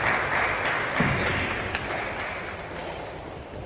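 A small group applauding, the clapping loudest at first and dying away gradually.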